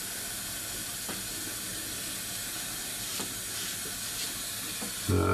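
Steady hiss of a bathroom tap running, with faint scraping strokes of a Gillette Labs five-blade razor cutting through lathered stubble.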